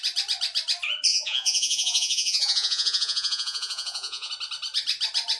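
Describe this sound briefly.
Oriental dollarbird (tengkek buto) calling in a fast, harsh rapid-fire chatter.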